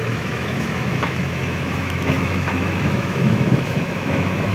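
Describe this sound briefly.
JCB 3DX backhoe loader's diesel engine running steadily as the machine works through mud.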